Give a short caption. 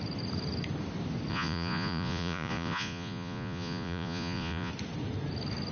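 Insects chirping in short repeated pulses over a low steady rustle, with a few sharp snaps.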